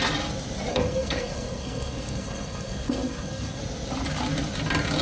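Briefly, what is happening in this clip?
Dishes being hand-washed at a sink: a metal serving tray and other dishes knock and clatter several times.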